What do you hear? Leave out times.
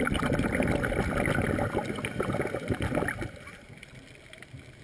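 Scuba breathing heard underwater.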